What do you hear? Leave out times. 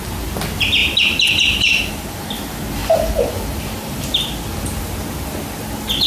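Ducklings peeping: a quick run of about six high peeps.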